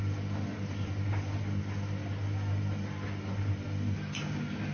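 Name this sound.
toy motor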